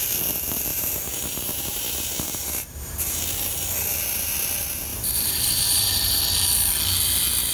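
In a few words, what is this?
hammer and grinder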